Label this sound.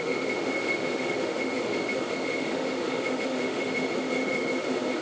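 lathe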